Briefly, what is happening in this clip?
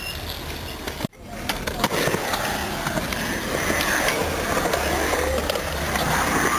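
Skateboard wheels rolling and carving on the concrete of a skatepark bowl.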